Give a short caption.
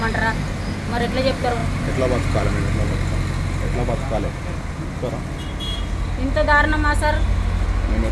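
A woman speaking Telugu in short bursts, over a steady low background rumble.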